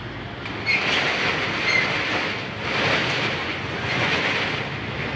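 Manual corrugated steel roll-up shutter door being pushed up by hand, its slats rattling steadily as they roll onto the drum, with a few louder surges.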